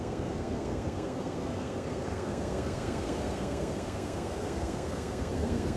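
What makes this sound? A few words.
ocean waves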